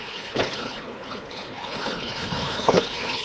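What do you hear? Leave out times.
Radio-controlled monster trucks racing on a dirt track, their motors and drivetrains whining as they speed up and slow down. Several sharp thumps as trucks hit and land off the ramps.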